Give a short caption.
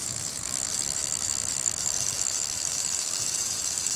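A boat's outboard motor idling steadily, a low even rumble with a constant high hiss over it.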